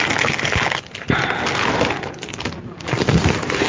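Clear cellophane wrapping and sheets of 12-by-12 patterned paper crinkling and rustling in irregular bursts as the paper pack is opened and the sheets are slid out, with a light knock about half a second in.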